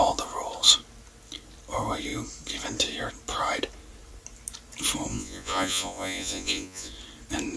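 A man whispering faintly, in short breathy phrases with sharp hissing 's' sounds.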